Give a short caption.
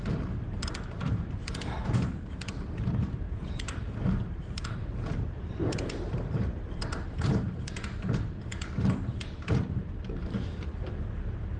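Ratchet-type chain load binder being cranked to tighten a flatbed's tie-down chain: the pawl clicks in quick runs.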